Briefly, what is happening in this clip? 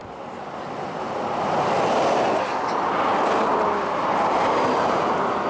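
Cars passing on a highway.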